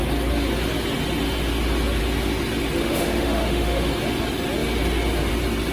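CNC Swiss-type lathes and their bar feeders running on a shop floor: a steady machine hum with several constant tones over a noisy wash, at an even level throughout.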